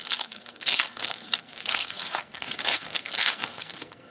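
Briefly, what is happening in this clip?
Foil wrapper of a Topps baseball card pack being torn open and crinkled by hand.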